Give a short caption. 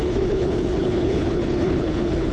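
Honda parallel-twin motorcycle engine under way with a heavy rush of wind.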